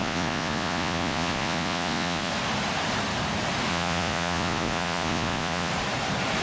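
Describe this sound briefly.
Surf breaking on a beach: a steady, loud wash of waves with no let-up.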